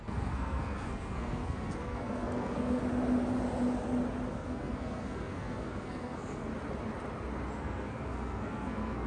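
City street traffic: a steady rumble of cars passing, with one vehicle's engine hum rising about three seconds in and fading a couple of seconds later. It cuts off abruptly near the end.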